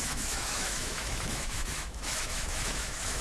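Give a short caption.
Cloth buffing the freshly waxed wooden top of a chest of drawers: quick back-and-forth rubbing strokes, the rub that brings the wax to a slight sheen.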